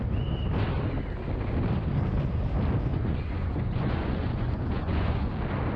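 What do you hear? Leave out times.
Downhill mountain bike at race speed: wind buffeting the camera microphone over tyres rumbling on dirt and rock, with constant clattering and knocks from the bike over bumps.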